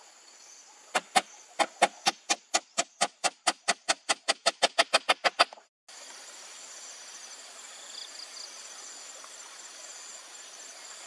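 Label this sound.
hammering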